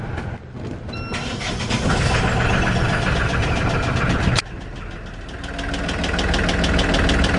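Boat's starboard diesel engine being started: short beeps from the panel about a second in, then the engine turns over and catches. A sharp click comes near the middle. It then settles into running with a rapid, even knock, getting louder towards the end. The battery voltage is low after a dead short in the starter cable.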